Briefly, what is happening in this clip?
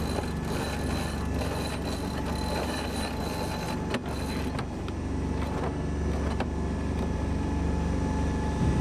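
Steady low drone and rushing wind-and-water noise of a sailboat under way, with scattered short clicks as the sheet winch is cranked by hand.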